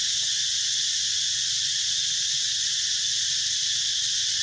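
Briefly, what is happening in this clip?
Outdoor insect chorus: a steady, unbroken high-pitched buzzing.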